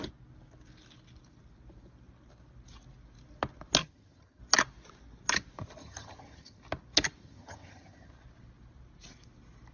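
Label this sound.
slime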